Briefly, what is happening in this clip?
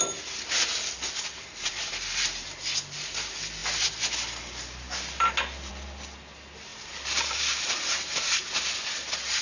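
Metal-on-metal clinks and clanks of a lathe's three-jaw chuck being worked by hand with the chuck key, with a few sharp strikes that ring on, and a steel shaft being handled over the chip tray.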